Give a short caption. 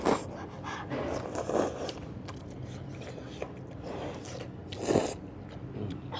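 Slurping and chewing of Shanxi knife-cut noodles in soup, in a series of short slurps.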